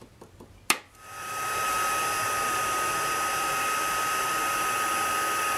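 Craft heat embossing tool switched on with a click about a second in, then running steadily with a fan rush and a thin steady whine as it melts black embossing powder on the stamped paper.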